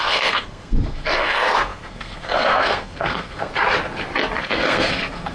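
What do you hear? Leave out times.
Knife blade slicing through a sheet of paper towel held in one hand, about nine short cutting strokes in a row.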